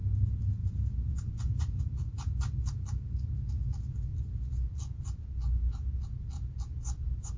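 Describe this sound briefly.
Fingernails and a comb scratching at the scalp between locs, in runs of quick short strokes, lifting dandruff flakes from a dry scalp. A steady low rumble runs underneath.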